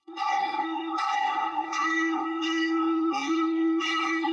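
Large hanging brass temple bell struck by hand six times in a row, about one strike every 0.7 s. Its ringing tone carries on unbroken between strikes.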